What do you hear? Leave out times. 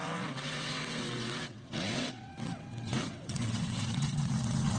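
Mega truck's engine revved hard over and over while it is driven through the mud, its pitch climbing and falling repeatedly, with short breaks between the revs.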